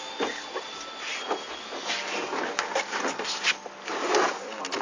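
Handling noise from the cargo-floor panel of a 2005 Honda CR-V, which doubles as a folding table, being lowered and worked back into the cargo area: a string of short knocks and clicks over rustling and scraping.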